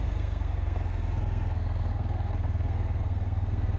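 Honda Grom's 125 cc single-cylinder four-stroke engine running at a steady low speed as the motorcycle is ridden, picked up by the action camera's built-in microphone.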